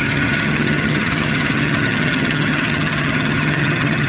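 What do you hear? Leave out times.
Single-cylinder diesel engine of a two-wheel power tiller running steadily while pulling a trailer loaded with rice sacks. The sound shifts abruptly a few times along the way.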